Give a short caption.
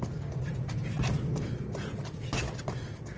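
Strikes landing on a hanging heavy punching bag.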